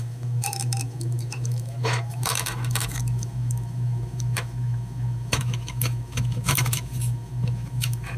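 A brass padlock, its plug and a key on a key ring being handled by hand: scattered light metal clicks and clinks, the sharpest about two and a half seconds in, over a steady low hum.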